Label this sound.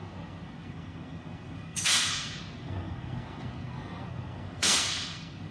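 pneumatic gripper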